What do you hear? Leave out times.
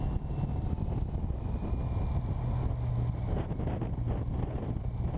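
BMW K75 motorcycle's three-cylinder engine under way, heard from on the bike, its note climbing and falling with the throttle through the bends.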